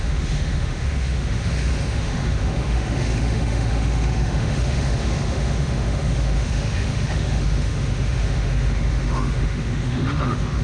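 Inside a moving van's cab: steady low engine and road rumble, with tyre noise from the wet road.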